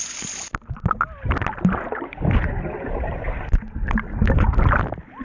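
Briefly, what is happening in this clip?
Pool water splashing and sloshing against a camera that dips in and out of the surface, with muffled underwater gurgling and sharp irregular splashes from a swimmer close by.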